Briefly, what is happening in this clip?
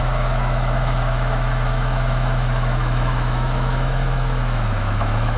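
Heavy diesel earthmoving machinery running steadily with a deep, continuous drone.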